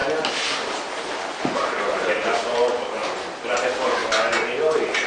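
Indistinct voices talking in a room, with a few faint knocks.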